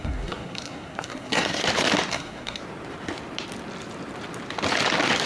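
Plastic bag of breaded chicken patties crinkling twice, about one and a half seconds in and again near the end, as patties are pulled out of it.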